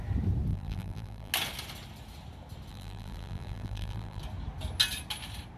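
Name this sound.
baseball impact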